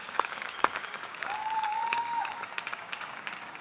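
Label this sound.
crowd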